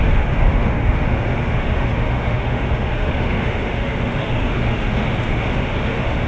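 Steady low rumble of idling vehicle engines, with no siren.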